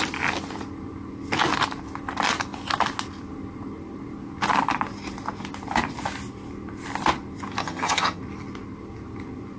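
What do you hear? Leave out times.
Foil and plastic sheet-mask sachets crinkling and rustling in short, irregular bursts as they are handled and slid into a plastic fridge-door basket.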